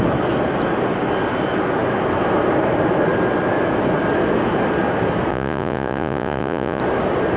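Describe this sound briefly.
Airbus A320-232's IAE V2500 jet engines running as the airliner taxis and turns, a steady distant rumble with a faint, steady high whine over it.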